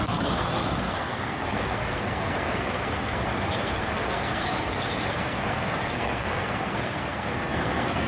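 Steady outdoor ambience: an even hiss of wind and background noise, with a few faint high chirps from small birds about halfway through.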